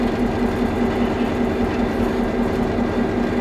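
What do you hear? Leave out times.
EMD GP38-3 diesel-electric locomotive's engine running steadily, heard inside the cab as a loud, evenly pulsing drone.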